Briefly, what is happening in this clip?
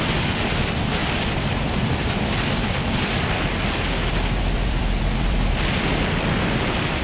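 Heavy airflow rushing over an external camera under the wing of a Cessna 172 Skyhawk, with the steady drone of its engine and propeller underneath.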